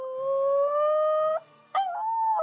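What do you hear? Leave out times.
Small dog howling.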